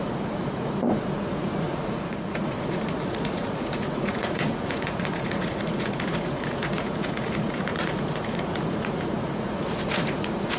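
One sharp knock about half a second in, then faint, irregular small clicks and crackles, a few louder near the end, as a glass of blended iced mocha drink is topped with whipped cream.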